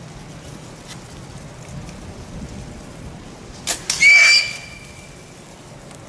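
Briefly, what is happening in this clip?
Feral hogs squealing.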